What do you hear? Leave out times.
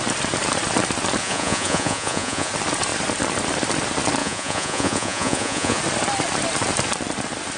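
Steady rain falling on wet grass and puddled ground, a dense even patter.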